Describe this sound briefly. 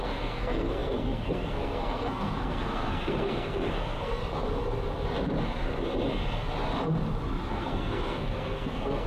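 Ouija planchette sliding in figure eights across a wooden board: a steady rubbing scrape, with a few faint knocks along the way.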